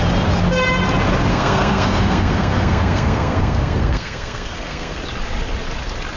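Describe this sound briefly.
Water from a stone plaza fountain splashing and trickling steadily.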